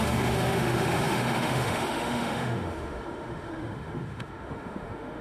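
AMC Matador coupe driving close past, its engine running with a steady low note over tyre and road noise. About three seconds in it drops suddenly to a quieter engine sound as the car moves away.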